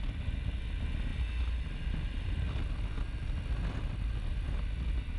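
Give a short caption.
Ultralight aircraft's engine and propeller running steadily in cruising flight, at a constant, unchanging pitch, heard from the open cockpit with a heavy low rumble of wind on the microphone.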